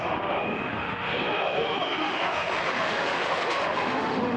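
Aermacchi MB-326 Impala's Rolls-Royce Viper turbojet whining and rushing as the jet flies past, its high whine falling in pitch about halfway through.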